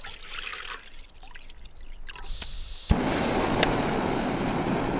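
Water poured into an empty metal cooking pot for about three seconds, then a sharp click as a small backpacking canister stove is lit, its burner running with a steady hiss.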